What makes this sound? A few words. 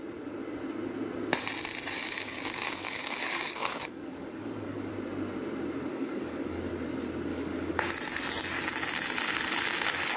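arc welder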